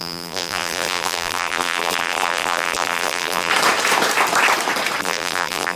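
Audience applauding, starting about half a second in after the last note dies away.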